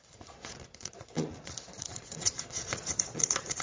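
A small knife sawing and scraping at a plastic drinking straw, a quick uneven run of small clicks and scratches that gets busier toward the end.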